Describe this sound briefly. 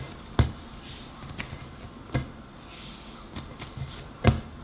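Bread dough being shaped by hand on a marble board.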